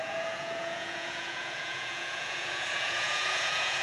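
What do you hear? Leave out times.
Boeing 747 freighter's four jet engines whining steadily at low power.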